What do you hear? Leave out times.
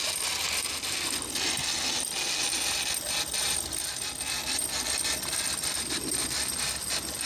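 Wilesco D36 model steam roller running under its own steam, its small steam engine and gear drive making a steady, rapid metallic clatter.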